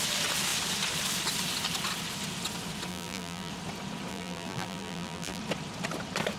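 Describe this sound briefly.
Food frying in a stainless steel pan: a steady sizzle with scattered clicks of a metal spoon against the pan.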